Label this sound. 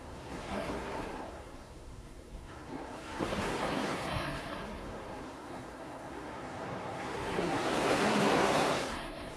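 ocean waves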